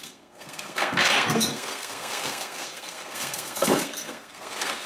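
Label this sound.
packing paper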